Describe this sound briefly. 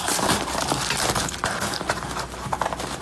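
Scissor blades cutting and scraping packing tape on a cardboard box.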